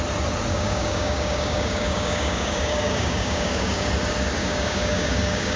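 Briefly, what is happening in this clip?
EP1 electric locomotive pulling a passenger train away from the platform: a steady low rumble and running noise that grows louder as it comes closer.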